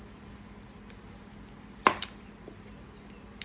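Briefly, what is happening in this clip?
A large spoon stirring okroshka, a thick kefir soup with chopped vegetables, in a big stainless-steel pot: soft wet squishing with a few sharp clicks of the spoon against the pot.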